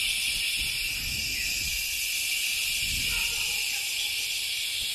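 Garden hose spray nozzle showering water over the soil and leaves of a raised vegetable bed: a steady hiss that cuts off suddenly at the very end.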